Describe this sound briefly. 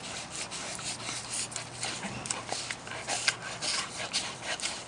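A Siberian husky licking an Orapup bristled tongue-cleaner brush: a quick, irregular run of licks, tongue clicks and bristle rubbing.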